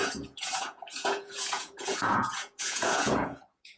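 Small dog eating dry kibble from a stainless steel bowl: irregular crunching, with pellets and muzzle clinking against the metal bowl, stopping shortly before the end.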